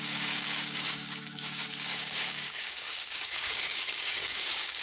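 A thin clear plastic bag crinkling and rustling as hands pull and bunch it off a desk lamp, a continuous run of quick crackles.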